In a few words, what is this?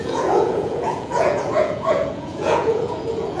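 dog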